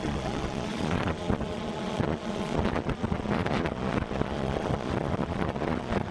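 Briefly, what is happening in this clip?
Multirotor drone's electric motors and propellers whining, heard close from the onboard camera.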